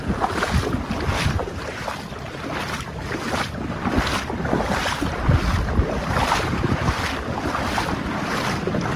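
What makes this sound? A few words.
footsteps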